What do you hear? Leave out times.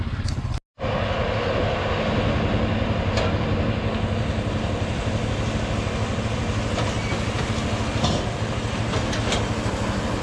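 A vehicle engine running steadily.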